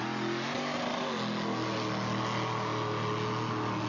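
Off-road vehicle engine revving hard. Its pitch shifts up and down over the first second and a half, then it is held steady at high revs.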